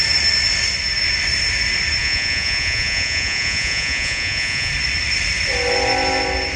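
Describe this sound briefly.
Steady train rolling noise with a thin high whine.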